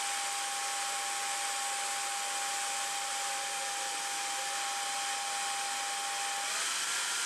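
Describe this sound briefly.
T3 Cura Luxe hair dryer running with a steady rush of air and a high motor whine.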